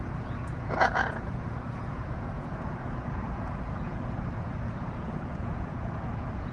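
Blue-and-gold macaw giving a short, harsh double squawk about half a second in, over a steady outdoor background hum.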